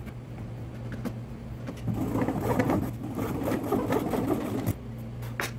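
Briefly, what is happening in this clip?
Flush-cut pull saw trimming walnut splines flush at a box's mitered corner: quick rasping saw strokes in three spells, with light clicks and knocks between them.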